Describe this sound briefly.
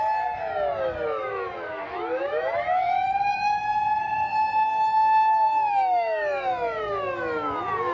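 Sirens of several Japanese fire engines and emergency vehicles in convoy, sounding together out of step.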